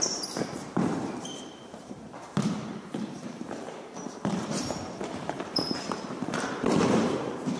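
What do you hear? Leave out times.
A futsal ball being kicked and striking the floor and walls of a gymnasium.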